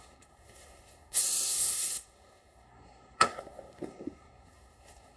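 Aerosol brake cleaner sprayed in one burst of about a second, about 1.2 s in, rinsing the wire-brushed caliper bracket. About 3.2 s in comes a sharp metallic clink, followed by a few light knocks.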